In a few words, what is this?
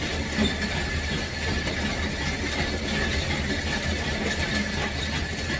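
machinery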